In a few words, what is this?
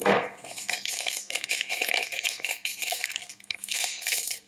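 plastic film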